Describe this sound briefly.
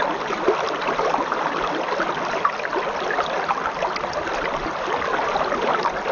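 River water flowing steadily, a dense, even trickling and splashing.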